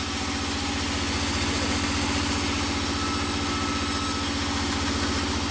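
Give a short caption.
Sawmill band saw running steadily with a constant hum, its blade working through a teak slab.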